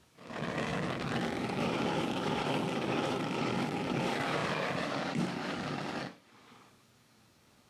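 A handheld electric blower running steadily for about six seconds, switched on and off abruptly, with a brief click shortly before it stops.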